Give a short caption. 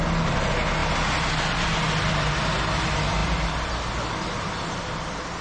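Road traffic.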